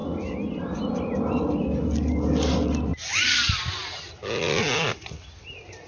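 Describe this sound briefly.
Outdoor woodland sound.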